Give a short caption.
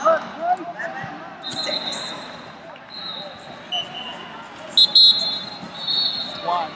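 Wrestling tournament hall.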